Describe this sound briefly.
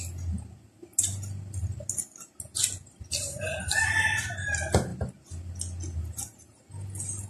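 Close-miked chewing: dull low thumps in short runs as the jaw works, with scattered wet mouth clicks.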